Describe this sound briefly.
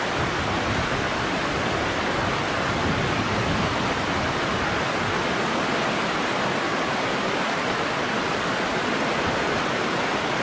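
Steady rushing water of a rocky mountain creek running over riffles and small drops.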